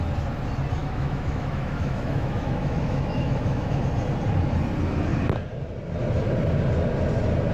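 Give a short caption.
Renault Master van's diesel engine idling steadily, heard from inside the cab as a low hum.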